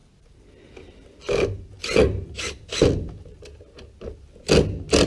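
Makita cordless driver driving screws into a wooden frame in short trigger bursts: a group of four about one to two and a half seconds in, then two or three more near the end.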